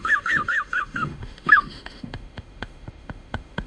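A dog whining in a high, wavering pitch that fades out a little under two seconds in, followed by faint, regular ticks about four a second.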